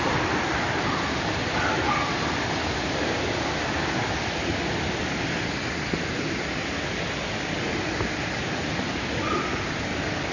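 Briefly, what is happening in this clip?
Steady rush of a mountain stream flowing through the gorge below the waterfall, an even noise with no rhythm.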